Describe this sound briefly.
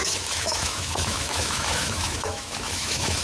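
Green chillies, dried red chillies and garlic sizzling in hot oil in a steel wok, stirred with a steel ladle that scrapes and clinks against the pan every so often.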